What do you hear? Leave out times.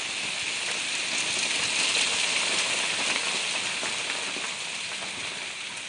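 Hail falling steadily, a dense hiss of pellets striking the ground and nearby surfaces, with a few sharp ticks from close impacts.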